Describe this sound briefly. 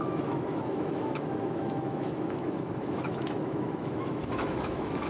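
Airbus A330 landing, heard inside the cabin: steady engine and airflow noise.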